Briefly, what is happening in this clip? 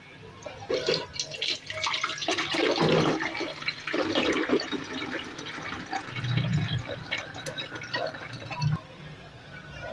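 Boiled mint sharbat being poured through a steel mesh strainer into a blender jar: the liquid trickles and drips through the mesh, with a few light clicks.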